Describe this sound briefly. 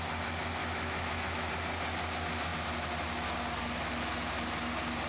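Diesel tractor engines and a Pik Rite 290 tomato harvester running together in a steady, loud drone as the machines work through the field.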